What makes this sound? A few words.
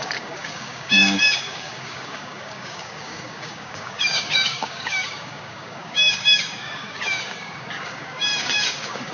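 monkey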